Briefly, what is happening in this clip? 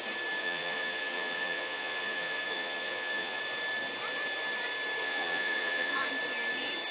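Build-A-Bear stuffing machine running with its foot pedal held down, blowing fluff into a teddy bear: a steady rush of air with a constant high whine.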